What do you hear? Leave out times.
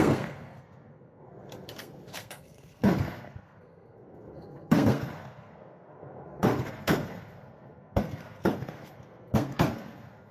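Rifle fire along a range firing line: about twenty sharp, irregularly spaced shots, some loud and close, others weaker, with lighter clicks in between. The close shots include the shooter's own .303 Lee-Enfield SMLE No.1 Mk III* bolt-action rifle, and neighbouring competitors fire during the same timed string.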